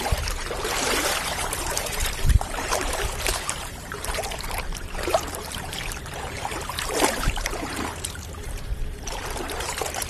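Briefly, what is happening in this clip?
Floodwater sloshing and splashing, an uneven watery noise that swells and fades.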